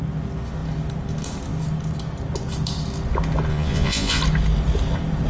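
Foley of a thin plastic water bottle being handled and drunk from: small crinkles and clicks of the plastic, loudest about four seconds in. A steady low electrical hum runs under it.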